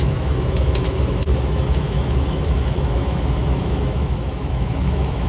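Steady low ventilation rumble, with faint, scattered light clicks of a glass stirring rod against a glass test tube.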